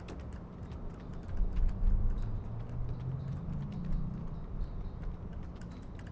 Latvia, Ventspils, at Livonian Order Castle
poles of the flags in wind